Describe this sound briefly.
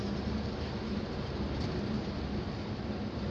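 Steady engine drone and road noise from a vehicle cruising along a highway, with a constant low hum throughout.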